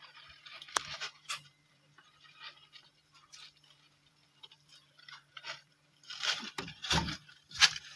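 Dry wood-shaving bedding rustling and crunching in short scattered crackles, with a louder run of them in the second half, over a faint steady low hum.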